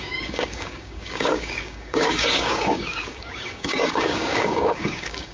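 Metal ladle stirring thick mushroom masala in a pressure cooker pot, scraping through the mixture and knocking irregularly against the pot's side.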